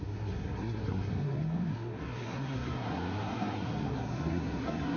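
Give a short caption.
Racing buggy engines revving hard and easing off again and again on a dirt track, the pitch climbing and dropping with each acceleration, gear change and corner.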